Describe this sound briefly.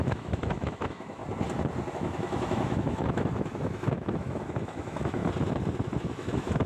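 Netaji Express passenger train running at full speed, heard from an open coach door: a steady loud rumble with rapid clattering of wheels over the rails.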